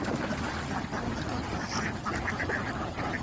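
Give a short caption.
A large flock of domestic Indian Runner ducks quacking without pause, many birds calling over one another in a dense chorus.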